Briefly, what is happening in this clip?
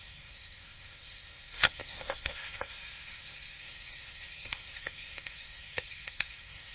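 Steady hiss with scattered sharp clicks and taps, bunched in two clusters, from an action camera sealed inside its clear waterproof housing. The case shuts out most outside sound, leaving the recording's own hiss and the knocks of hands handling the housing.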